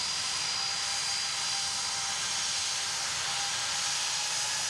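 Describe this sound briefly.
Airbus A330-200 jet engines spooling up to takeoff power.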